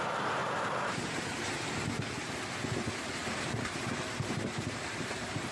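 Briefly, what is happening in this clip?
Hailstorm: a dense, steady hiss of hail and rain driven by strong wind.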